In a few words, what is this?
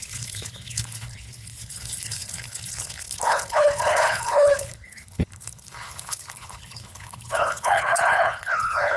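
rooster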